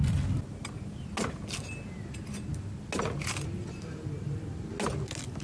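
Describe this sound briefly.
Cleaver chopping into the husk of a young green coconut on a wooden table: four sharp chops.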